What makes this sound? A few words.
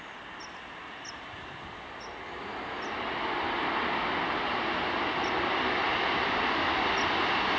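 jet engine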